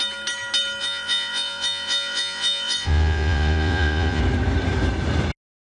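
Japanese railroad-crossing warning bell ringing its rapid, evenly repeated "kan-kan" strikes; about three seconds in it gives way to the rumble of a passing train, which cuts off suddenly near the end.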